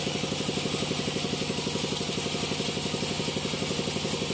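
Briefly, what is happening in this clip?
Horizontal band sawmill running steadily as its band blade saws through a teak log.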